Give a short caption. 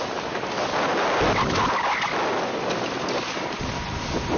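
Wind buffeting the microphone over rushing, splashing sea water beside a six-person outrigger canoe under paddle.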